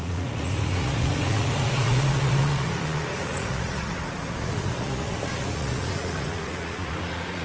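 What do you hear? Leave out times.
A car engine running as an SUV drives past through an intersection, with low street traffic noise.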